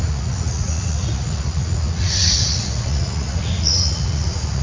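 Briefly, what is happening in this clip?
Outdoor ambience: scattered short bird chirps over a steady low rumble.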